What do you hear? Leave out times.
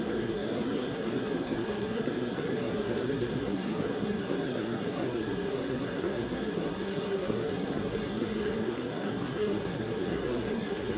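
Hot air rework station blowing a steady stream of air, heating solder balls on GPU memory chip pads so they reflow.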